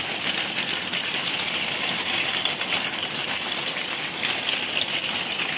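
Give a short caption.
Hailstones pelting a wooden deck, plant pots and a garden table: a dense, steady patter of countless small impacts.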